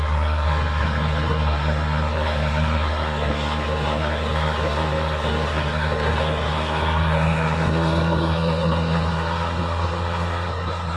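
Case IH Puma 140 tractor's diesel engine running steadily under load while pulling a disc harrow through dry soil.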